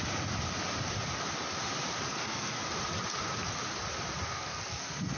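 Sea waves washing over a rocky shore, a steady rushing hiss of surf.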